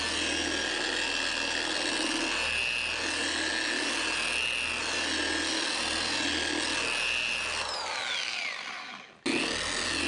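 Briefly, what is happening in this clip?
Dual-action polisher running with a steady whine, its compound-loaded medium cutting pad working the clear coat to take out sanding scratches.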